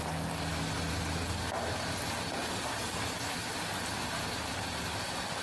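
Tomato and onion masala sizzling in a nonstick frying pan as a wooden spatula stirs it, with a few sharp taps of the spatula on the pan, the loudest about one and a half seconds in. Only the steady sizzle is left over the last few seconds.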